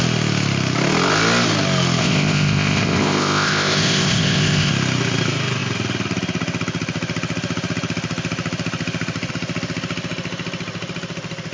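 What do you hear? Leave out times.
Yamaha Majesty S scooter's single-cylinder engine idling steadily through an aftermarket SP Tadao Power Box exhaust.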